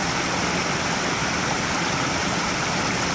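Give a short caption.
Small rocky stream splashing down a short cascade between boulders into a shallow pool: a steady, even rush of running water.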